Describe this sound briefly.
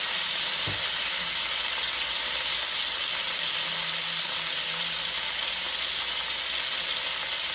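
Raw chicken strips sizzling in hot oil in a pan as they brown: a steady frying hiss, with a few light knocks now and then.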